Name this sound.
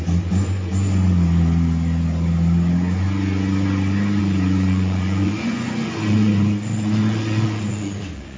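truck engine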